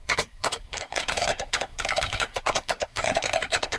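Rapid, irregular typing on a computer keyboard: a fast, uneven run of key clicks.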